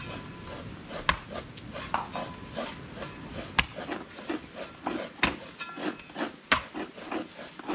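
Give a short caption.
Cane knife chopping into the husk of a green coconut.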